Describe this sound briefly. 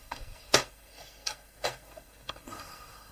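Beige plastic case of an Atari 800 being fitted back together by hand: scattered clicks and knocks as the lid seats on the base, with scraping between them.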